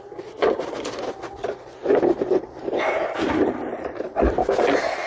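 Rustling and scattered knocks from a phone being carried and handled, rubbing against clothing, with the loudest cluster of knocks near the end.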